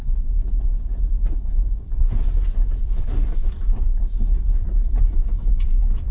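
Steady low road and tyre rumble inside the cabin of a 2021 Tesla Model Y on the move, with no engine note since it is electric, and a brief rustling hiss about two and a half seconds in.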